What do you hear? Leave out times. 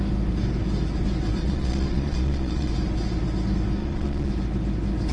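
Old suburban electric train running, heard from inside the carriage: steady rumble with a constant motor hum.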